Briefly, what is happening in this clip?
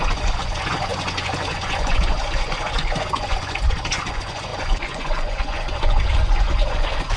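Water running and trickling steadily, with frequent small clicks and knocks.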